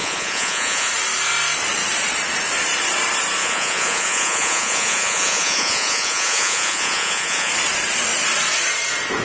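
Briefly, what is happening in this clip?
Sliding-table circular saw cutting through plywood sheets: two long cuts with a high, hissing blade-in-wood noise.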